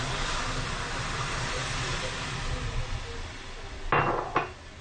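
Milk poured into a hot aluminium kadai of grated raw papaya frying in ghee, sizzling and hissing, the sizzle dying away over about three seconds. Two sharp knocks follow about four seconds in.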